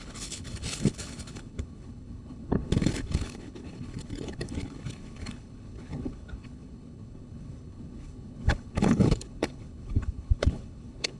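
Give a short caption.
Sped-up handling sounds of work on a coat.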